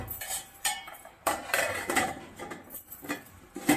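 Metal utensils clinking and clattering against a large aluminium cooking pot: a slotted steel spoon knocking on the pot and an aluminium lid being set on it, in a string of sharp, uneven clinks. The loudest come at the start, about one and a half seconds in, and near the end. The pot is being covered so the pulao rice can steam on dum.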